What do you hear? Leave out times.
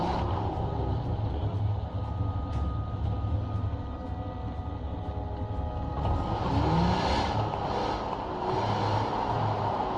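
Engine of an off-road 4x4 running under load.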